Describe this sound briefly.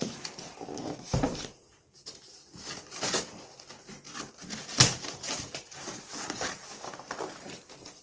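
A cardboard box being opened with a utility knife.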